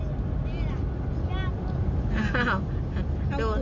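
Steady low road and engine rumble inside a moving car's cabin at highway speed, with brief high-pitched voices breaking in several times.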